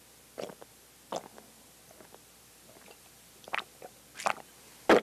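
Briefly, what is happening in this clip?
Eating Portuguese egg tarts close to a clip-on microphone: bites into the flaky puff-pastry shells crackle and crunch, between stretches of softer chewing.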